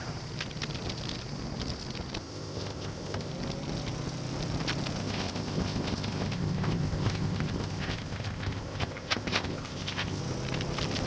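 Honda VFR800 VTEC's V4 engine running at road speed under heavy wind rush on a helmet camera's microphone; the engine note rises twice as the bike pulls away, and the overall level climbs about halfway through.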